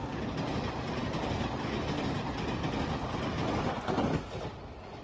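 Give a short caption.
Howrah Rajdhani Express passenger coaches passing close at high speed, about 135 km/h, with a dense rush of wheel and air noise and wheels clattering over the rail joints.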